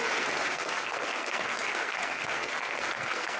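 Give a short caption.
An audience applauding steadily, many hands clapping at once.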